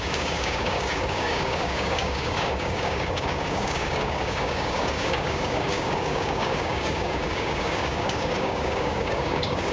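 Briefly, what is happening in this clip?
Funicular car running along its rails: a steady, even rumble of wheels on track, with a faint steady hum running through it.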